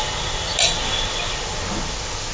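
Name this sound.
computer mouse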